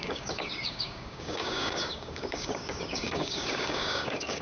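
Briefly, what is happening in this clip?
Paper pages of a model kit's instruction manual being leafed through, rustling and flapping in irregular bursts. Birds chirp faintly in the background.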